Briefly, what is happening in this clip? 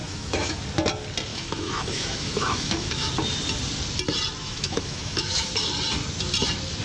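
Metal spatula scraping and knocking against an aluminium pot as chopped tomatoes are pushed in off a steel plate and stirred into frying onions, over a steady sizzle.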